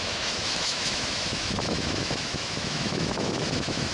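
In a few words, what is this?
ocean waves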